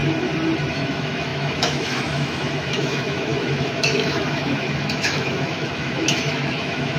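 Spatula stirring chicken curry in an aluminium kadai, with several sharp knocks of the spatula against the metal pan from about a second in, over a steady background hum.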